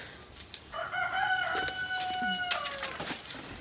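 A rooster crowing once: one long call of nearly two seconds, starting about a second in and dropping in pitch at the end.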